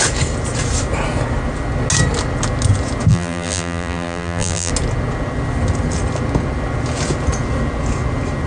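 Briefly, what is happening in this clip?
Kitchen handling sounds: scattered sharp clicks, taps and knocks as sauce bottles are uncapped, poured over sliced beef in a ceramic bowl and set down.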